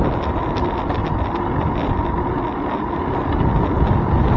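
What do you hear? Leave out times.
Wind buffeting the microphone of a handlebar-mounted bike camera, over the rumble of the bicycle rolling along the road, with small ticks and rattles.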